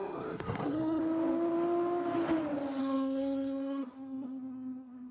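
Turbocharged 3.0-litre V6 of an Audi S4 quattro hillclimb car running at high revs, with a short break in the sound under a second in. Its pitch climbs slightly, then drops about two and a half seconds in, and the engine grows quieter about four seconds in.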